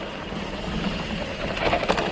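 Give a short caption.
Mountain bike riding down a loose rocky trail: tyres crunching over stones and the bike rattling with many short knocks over the rough ground.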